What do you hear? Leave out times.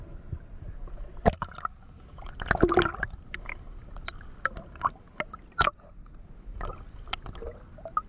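Seawater sloshing, splashing and gurgling around a waterproof action camera held at the waterline as it dips in and out of small waves.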